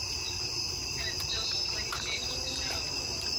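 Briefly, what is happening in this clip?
Steady high-pitched trilling of night insects, over a faint low rumble.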